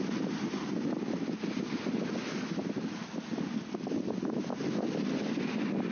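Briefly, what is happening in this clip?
Wind buffeting the microphone in a steady, crackling rumble, over small waves washing onto a sandy beach.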